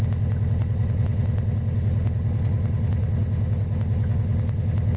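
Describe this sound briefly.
Engine of an Independent Shipwrights IS25 pocket trawler running steadily while under way, with a fast, even pulse.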